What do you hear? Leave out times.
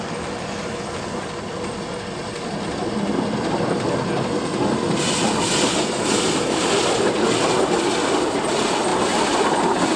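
Narrow-gauge steam locomotive passing close by.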